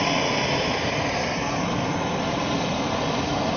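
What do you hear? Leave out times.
Handheld gas plumbing torch burning with a steady hiss as it heats a copper elbow fitting for soldering.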